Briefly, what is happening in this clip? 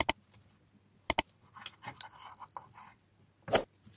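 Kitchen knife cutting cherry tomatoes in half on a plastic cutting board: sharp knocks as the blade meets the board at uneven intervals, with soft rustling between cuts.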